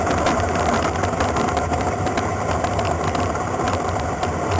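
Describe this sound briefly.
Sprint car's V8 engine heard close up from the car, running steadily at low speed.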